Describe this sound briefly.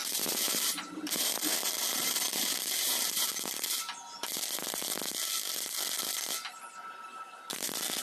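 MIG welding arc on an ACO MIG 200R gas-shielded welder, crackling as it welds a steel piece.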